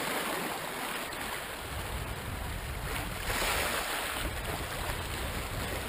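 Sea water washing against the rocks, an even hiss, with a low rumble of wind on the microphone from about one and a half seconds in.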